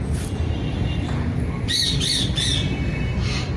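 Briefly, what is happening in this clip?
Indian ringneck parakeet giving short, sharp squawks at irregular intervals.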